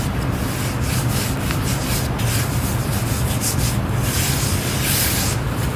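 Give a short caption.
Rubber-gloved hands rubbing oil into the bare wood of a small box.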